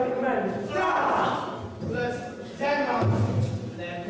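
Actors' voices declaiming on a theatre stage, echoing in the hall, loudest about a second in.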